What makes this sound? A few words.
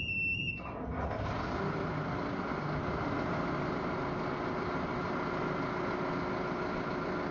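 machine hum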